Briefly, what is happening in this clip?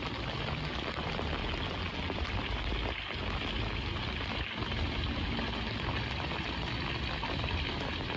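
Steady rain falling, a dense hiss scattered with the sharp ticks of single drops.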